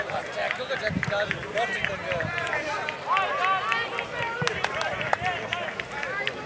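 Several men shouting and cheering at once, their voices overlapping, in celebration of a goal just scored.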